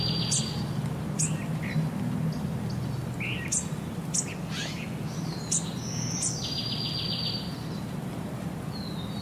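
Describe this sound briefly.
Birdsong ambience laid over the clips as a loop: short sharp chirps and a buzzy, rapidly pulsed trill.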